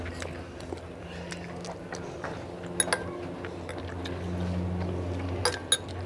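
Chowmein noodles being slurped and chewed, with a few sharp clicks of chopsticks and a spoon against plates, in pairs about two and a half and five seconds in. A steady low hum runs underneath.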